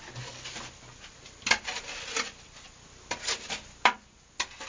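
Irregular short scraping and clattering strokes of a miner digging wet gravel by hand at the bottom of a narrow mining pit.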